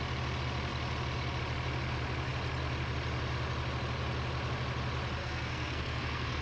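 Freshly rebuilt Cummins ISL9 inline-six diesel idling steadily at operating temperature.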